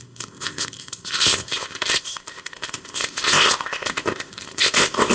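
A Pokémon TCG booster pack's foil wrapper crinkling and tearing as it is ripped open by hand, in uneven rustles that are loudest around the middle and near the end.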